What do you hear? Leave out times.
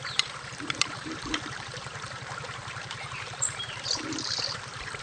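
Steady rush of running water, like a forest stream.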